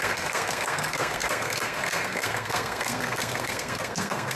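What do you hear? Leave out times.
Audience applauding.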